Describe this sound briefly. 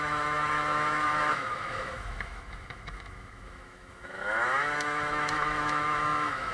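Sachs Speedjet RS scooter's tuned two-stroke engine, fitted with a Yasuni R exhaust and a 19 mm Motoforce carburettor, pulling away under throttle.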